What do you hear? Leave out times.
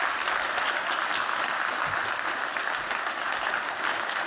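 Audience applauding steadily: a dense, even clatter of many hands clapping.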